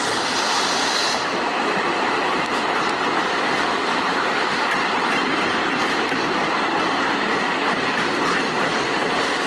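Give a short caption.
Old-type JNR passenger coach rolling behind a C58 steam locomotive, its wheels clicking over the rail joints under a steady running noise.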